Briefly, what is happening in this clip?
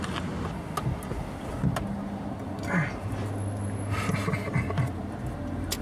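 Car engine running, heard from inside the cabin as a steady low hum, with a few sharp clicks.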